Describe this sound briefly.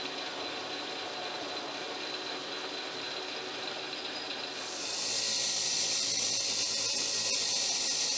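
South Bend metal lathe running steadily while a single-point tool cuts an Acme thread on the tailstock screw.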